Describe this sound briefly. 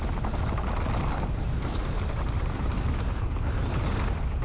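Downhill mountain bike descending fast on dry, rocky dirt: a steady rumble of wind buffeting the action camera's microphone, with frequent rattles and knocks from the bike and its tyres over the rough ground.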